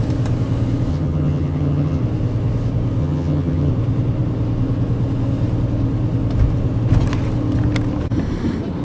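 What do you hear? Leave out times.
Bus engine and road noise heard from inside the cabin, a steady low hum.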